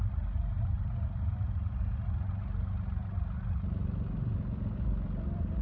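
John Deere 5060 E tractor's diesel engine running steadily.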